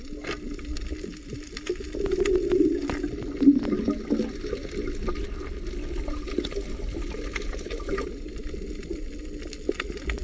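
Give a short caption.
Muffled underwater water sound from a camera in a waterproof housing: water swirling and gurgling, with scattered sharp clicks.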